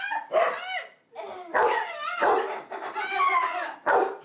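A child's voice imitating a dog for a dog sock puppet: a string of high, yelping barks and yips.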